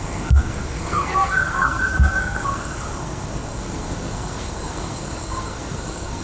Soundscapes > Nature
Birdsong (train passes @ 2:45)
There are a few banging noises on the mic during the first minute, the rest is uninterrupted. Train passes around 2.45. Long and clear Kookaburra calls at 5.35. Recorded in a suburban backyard in Brisbane, south east Queensland, Australia.
birds, birdsong, brisbane, field-recording, nature, suburban